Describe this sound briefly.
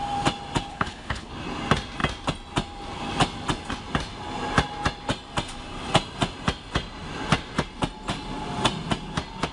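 A ChS200 two-section high-speed DC electric locomotive passes at speed with a passenger train, making a loud, even rush of noise.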